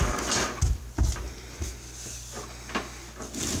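A few soft thumps and clicks with faint rustling, the sounds of someone moving about and handling things, over a low background hum.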